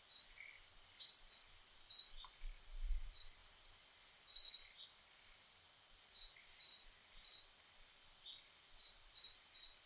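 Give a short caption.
A bird chirping.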